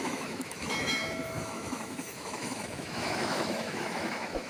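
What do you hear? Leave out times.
Indonesian passenger train coaches rushing past close to the track, their wheels clattering and rumbling on the rails.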